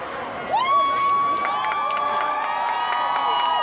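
Rally crowd shouting and cheering in response, several voices holding long high calls together for about three seconds before they trail off.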